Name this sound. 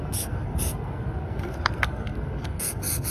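spray can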